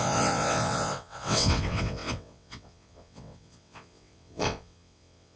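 Leather strap pulled through a bench-top leather splitter, the blade shaving it for about a second, followed by a sharp knock with a short scrape. A single sharp click comes a few seconds later.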